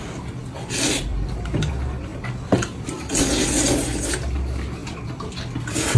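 Noodles being slurped off chopsticks from a bowl: a short slurp about a second in and a longer one around three and a half seconds in. A sharp low thump near the end is the loudest sound.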